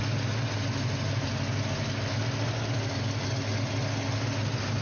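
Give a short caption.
Ford Mustang engine idling steadily with a low, even exhaust note.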